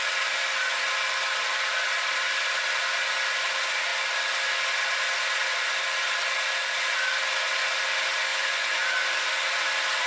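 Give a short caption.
Manual lathe turning a brass bar, the spindle running steadily while the tool cuts: a steady hissing whir with little low end.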